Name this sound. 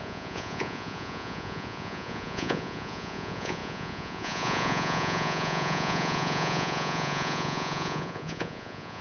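sewing machine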